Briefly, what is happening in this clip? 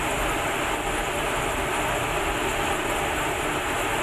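Cremation furnace's burner and fan running with a steady, loud rushing noise and a faint steady hum.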